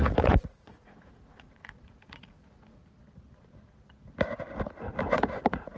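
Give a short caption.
Chrome steel sockets and ratchet handled close to the microphone: metallic clinks and scraping amid loud rubbing bursts.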